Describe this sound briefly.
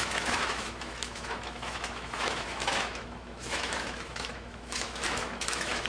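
Thick plastic sheeting crinkling and rustling in irregular bursts as it is folded and tucked around a mattress.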